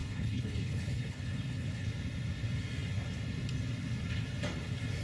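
Steady low rumble of a hall's background noise, with a faint knock about four and a half seconds in.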